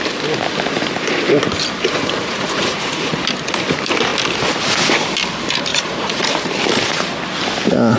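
Irregular crackling clicks and rustles of a landing net being handled on a padded unhooking mat with a pike lying in its mesh.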